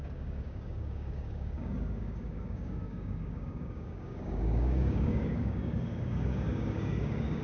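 Big-turbo Detroit diesel in an International semi truck running under way, then accelerating hard about four seconds in. A turbo whistle climbs in pitch as the engine pulls.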